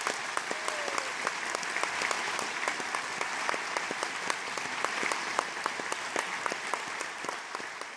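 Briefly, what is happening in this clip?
A concert hall audience applauding steadily as the big band's final chord dies away in the first moment.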